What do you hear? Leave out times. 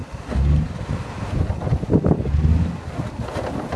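A 2000 Dodge Neon's four-cylinder engine working hard as the car pushes heavy wet snow with a homebuilt plow blade, with a rough low rumble and many knocks and thumps.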